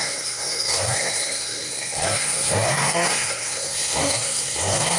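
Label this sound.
chainsaw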